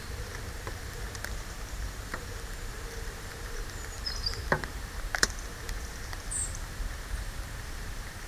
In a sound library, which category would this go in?
Soundscapes > Nature